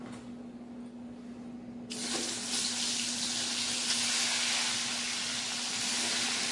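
Pieces of bhola fish lowered into hot oil in a pan, hissing loudly as frying starts suddenly about two seconds in and going on steadily. A steady low hum runs underneath.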